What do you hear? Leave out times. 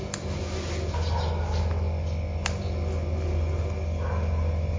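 Rose-ringed parakeet biting and chewing a piece of guava, a few scattered sharp clicks of its beak on the fruit, over a steady low hum.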